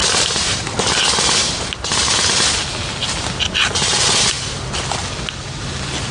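Airsoft rifles firing in bursts of rapid fire, each lasting a second or two, with a few sharp single shots among them. The firing dies down over the last couple of seconds.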